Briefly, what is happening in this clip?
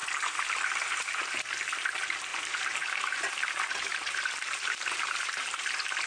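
Marinated chicken pieces frying in hot oil in a pan.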